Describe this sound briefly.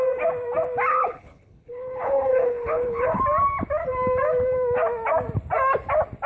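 A pack of hunting dogs baying on a rabbit's trail, with long drawn-out howls mixed with short yelps, the voices at times overlapping.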